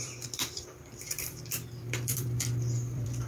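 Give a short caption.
Close-up eating sounds from a seafood boil.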